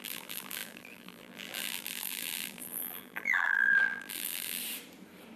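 Plastic trigger spray bottle misting water onto hair in several short spritzes. About three and a half seconds in comes a child's brief high squeal that falls in pitch.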